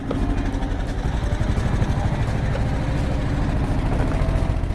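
Small wooden boat's engine running steadily, with a rapid low chugging.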